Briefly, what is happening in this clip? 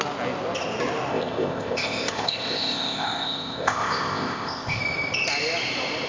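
Badminton rally: racket strikes on the shuttlecock and repeated squeaks of shoes on the court mat, over background voices.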